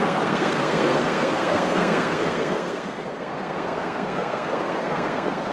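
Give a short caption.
The Vartry River rushing over rocks and small rapids.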